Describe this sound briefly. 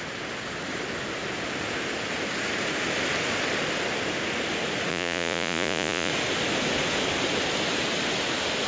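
Ocean surf breaking and washing over a rocky shore, a continuous rush whose loudness swells and eases slowly as waves come in.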